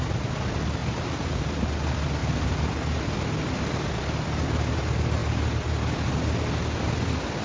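Ferry's churning wake: foaming water rushing steadily behind the boat, with the ferry's engine humming low and steady underneath.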